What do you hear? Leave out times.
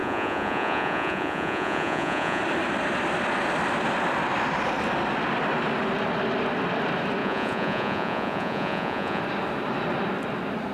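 Airbus A330-300 airliner on final approach with its landing gear down.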